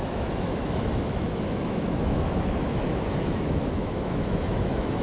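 Ocean surf breaking and washing over a rocky shore, a steady rushing noise with heavy wind buffeting the microphone.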